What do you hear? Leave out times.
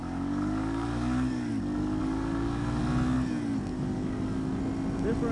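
Yamaha TW200's air-cooled single-cylinder four-stroke engine running as the bike is ridden.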